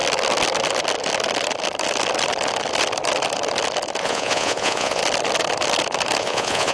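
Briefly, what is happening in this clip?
Mountain bike descending a rocky, loose-stone trail: a steady, loud rush of wind and tyre noise with constant fine rattling as the wheels run over stones.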